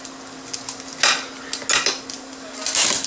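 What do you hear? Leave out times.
Fresh green leaf lettuce being handled and laid onto a plate: bursts of leafy rustling.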